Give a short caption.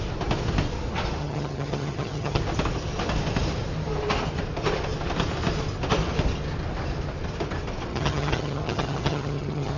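Freight train of railway tank cars rolling past at close range: a continuous low rumble with steel wheels clicking and clattering over the rail joints.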